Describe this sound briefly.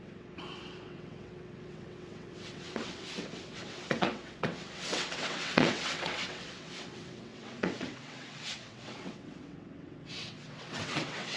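A compact folding camping chair's frame and fabric seat clicking and creaking under a person's weight as he sits and settles into it.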